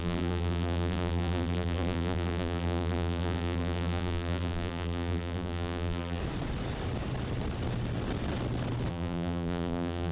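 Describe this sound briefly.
Motorcycle engine running under way, its pitch dropping and rising with the throttle through the bends, under heavy wind rush on the microphone.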